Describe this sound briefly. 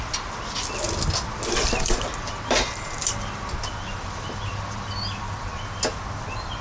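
Scattered knocks, clicks and rustling from handling.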